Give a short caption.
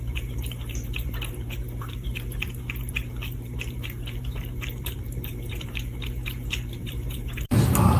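A cat lapping water from a pet drinking fountain: many small, quick clicks over a faint steady low hum.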